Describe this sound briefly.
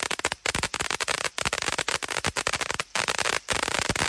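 'Wrath of the Beast' ground-fountain firework spraying sparks with a dense, continuous crackle and hiss.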